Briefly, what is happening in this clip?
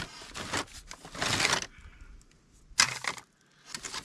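White PVC drain pipe pieces and fittings clattering and knocking together as a hand rummages through a cardboard box full of them, in irregular bursts with short pauses.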